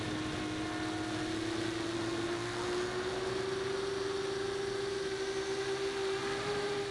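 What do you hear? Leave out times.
A 5-inch FPV quadcopter's brushless motors and propellers buzzing loudly, recorded from the quad's onboard camera. The pitch rises and falls with the throttle.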